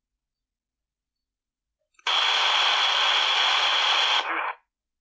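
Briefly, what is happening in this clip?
C.Crane CC Skywave 2 portable radio receiving the aircraft band.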